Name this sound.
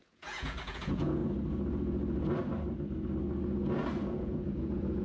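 motorcycle engine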